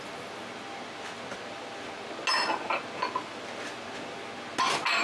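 Dishes clinking and clattering: a burst of knocks and clinks about two seconds in, a couple of lighter clinks after it, and a louder clatter near the end with a brief ringing tone.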